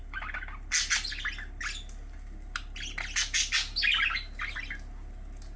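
Pet budgerigars chirping and squawking in rapid bursts of short, sharp calls, loudest about a second in and again between three and four seconds in, over a steady low hum.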